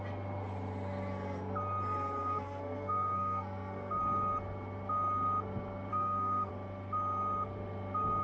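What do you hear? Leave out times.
Loader tractor engine running steadily while the tractor backs away with a full bucket.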